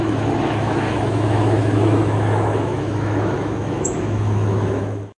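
Engine of heavy earthmoving equipment running steadily with a low hum, cutting off suddenly near the end.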